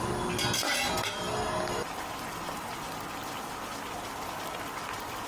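Pot of water boiling, a steady bubbling hiss, with a short clatter and a sharp knock of cookware about a second in.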